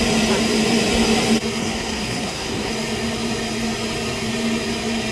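Steady hiss of steam from a standing narrow-gauge steam locomotive, with a steady low tone beneath it. About one and a half seconds in it drops abruptly to a quieter, steady hiss.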